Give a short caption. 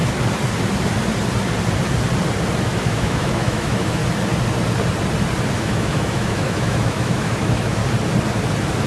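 Waterfall and rushing creek water.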